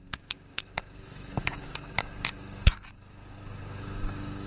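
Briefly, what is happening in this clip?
Lawn mower engine running steadily.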